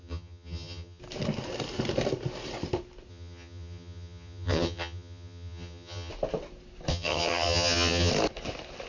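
Frozen pizza box and its plastic wrap rustling and scraping as it is handled, with a single sharp thud about four and a half seconds in as the freezer door shuts. A faint steady hum sits underneath.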